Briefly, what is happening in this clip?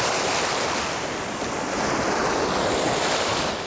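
Small ocean waves breaking and washing up the sand close by.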